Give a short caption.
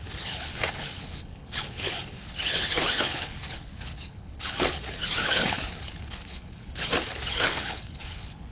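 Radio-controlled rock crawler (TLT chassis, Ford Courier body) climbing a boulder, its electric motor and drivetrain running in irregular bursts of throttle while the tyres scrub against the rock.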